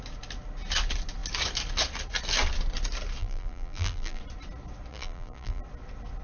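Foil booster pack wrapper being torn open and crinkled: a run of crinkly rips starting about a second in, loudest near the three-second mark, then quieter rustling as the cards are handled.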